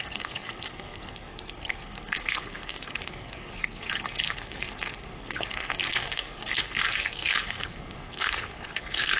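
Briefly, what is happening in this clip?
Live fish thrashing and splashing in a shallow plastic tub of water as a hand reaches in among them.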